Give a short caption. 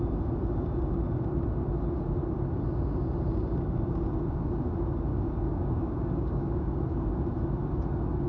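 Jet airliner cabin noise beside the turbofan engine on descent: a loud, even rush of engine and airflow with a steady low hum running under it.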